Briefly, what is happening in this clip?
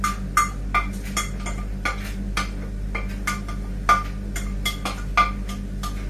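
A spoon clinking and scraping against a glass bowl as peas are tipped out into a pan: a quick, irregular run of sharp ringing clinks, over a steady low hum.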